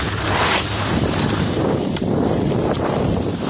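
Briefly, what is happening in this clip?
Wind buffeting the microphone during a run down a ski slope, with swells of edges scraping over packed snow at each turn, four or so in all.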